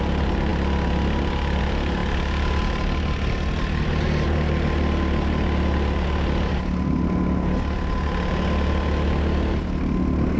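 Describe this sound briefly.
Racing kart engine heard from on board while lapping, its revs rising and falling again and again as the kart brakes into corners and accelerates out of them.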